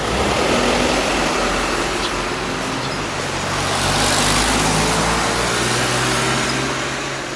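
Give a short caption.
Kawasaki Z1000's inline-four running through a BEET Nassert Evolution exhaust, mostly a steady idle with small changes in pitch.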